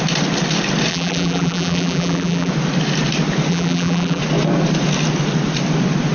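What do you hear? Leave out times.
Dry straw rustling and crackling as hands move through it.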